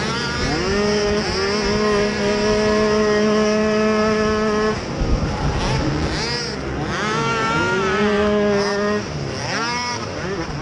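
Youth racing mini quad's small engine heard from on board at full throttle. It revs up and holds a high, steady pitch for a few seconds, drops off sharply about five seconds in, then climbs and falls again as the rider gets on and off the throttle through the corners.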